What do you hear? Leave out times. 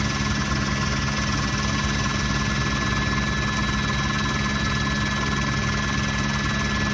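Helicopter in flight heard from inside the cabin: the rotor and engine run as a steady, loud drone with a thin, steady high whine over it.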